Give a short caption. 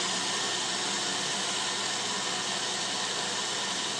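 Electric mixer grinder running steadily at speed, grinding a dry mix of seeds in its jar.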